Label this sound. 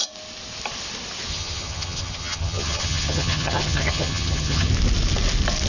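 frying food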